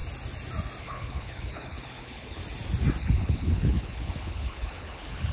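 Steady, high-pitched chorus of field insects, with low rumbling on the microphone that rises around two and a half to three and a half seconds in.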